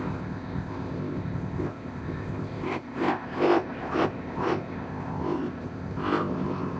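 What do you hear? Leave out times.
Captain's Curse monster truck's supercharged V8 engine running hard.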